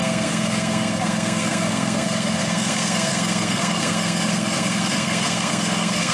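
John Deere riding lawn tractor's engine running steadily as the tractor drives slowly across the grass.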